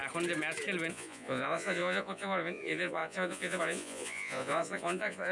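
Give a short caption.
Domestic pigeons cooing, with a man talking over them.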